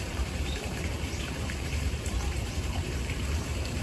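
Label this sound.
ambient noise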